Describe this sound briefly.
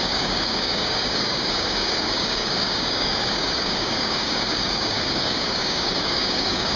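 A waterfall pouring down a rock chute into a pool, a steady rush of water.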